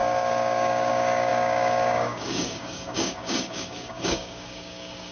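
Small fog machine triggered by remote: its pump buzzes steadily for about two and a half seconds and then stops, followed by a few short hisses as fog jets out and a sharp click about four seconds in.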